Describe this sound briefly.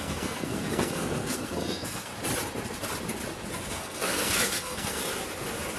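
Norfolk Southern manifest freight train's tank cars and boxcars rolling past at close range: steady rumble of steel wheels on rail with irregular clacks and knocks as the wheels cross rail joints.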